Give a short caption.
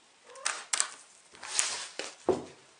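Crinkling and clicking of empty foil cat-food pouches being batted and nosed about by cats, in scattered short crackles.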